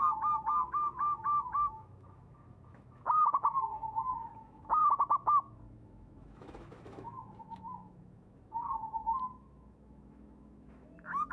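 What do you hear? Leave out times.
Zebra dove (perkutut) cooing.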